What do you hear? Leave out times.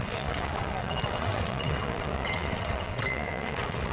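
Basketball game on a wooden gym floor: the ball bouncing and players' feet hitting the court, with indistinct voices calling out throughout.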